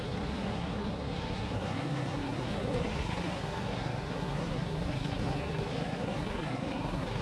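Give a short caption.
Go-kart engine running continuously, its pitch rising and falling a little as the kart speeds up and slows.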